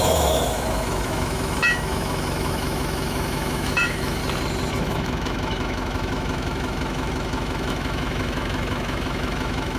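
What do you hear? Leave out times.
Rough-terrain crane's diesel engine idling steadily.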